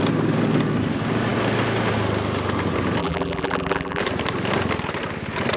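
Motorcycle engine running steadily under way, with wind noise on the microphone.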